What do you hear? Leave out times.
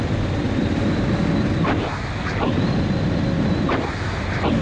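Wind rushing over the microphone of a camera on a motorcycle at road speed, with the motorcycle's engine and tyres running underneath.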